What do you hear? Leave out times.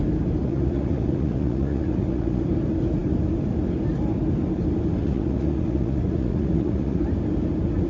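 Steady cabin noise of a Boeing 737-700 in flight: the drone of its CFM56 engines and the rush of airflow, heard inside the cabin by the window.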